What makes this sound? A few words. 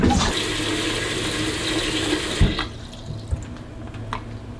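water tap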